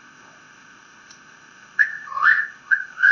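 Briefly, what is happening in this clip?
Pet rose-ringed parakeet whistling.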